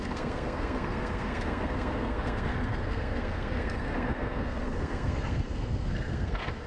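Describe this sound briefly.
Mountain bike rolling downhill over cobblestones: a steady rumble and rattle of the tyres and bike shaking over the stones.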